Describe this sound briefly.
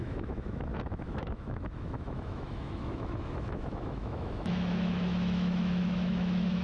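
Motorcycle engine running while riding, with heavy wind noise buffeting the microphone.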